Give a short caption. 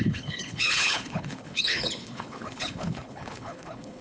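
Seagulls calling overhead: many short, high-pitched cries scattered irregularly throughout.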